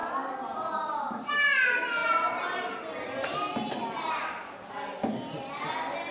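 Many young children's voices at once, loudest about two seconds in, with a few sharp knocks in the second half.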